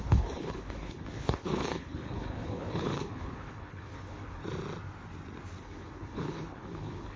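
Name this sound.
cat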